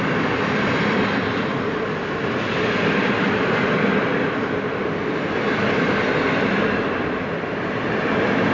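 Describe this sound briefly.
PKP Intercity passenger coaches rolling past at speed.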